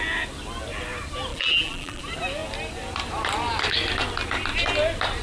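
Aluminium baseball bat cracking once against a pitch about one and a half seconds in, a short ringing ping that fouls the ball off. Then scattered shouts and calls from players and spectators across the field.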